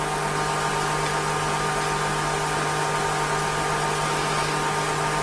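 Steady electrical hum with an even hiss, the background noise of the recording; no distinct sound from the crochet work stands out.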